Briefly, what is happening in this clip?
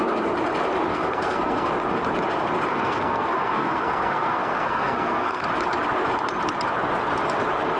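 Ride-on miniature live-steam train running along the track, its wheels rumbling steadily on the rails.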